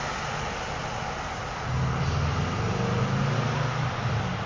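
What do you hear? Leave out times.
City bus driving close past and pulling away, with a car also passing.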